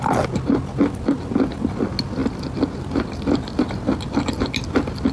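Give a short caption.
A person chewing a mouthful of wet chalk: a dense, uneven run of small gritty crunches throughout.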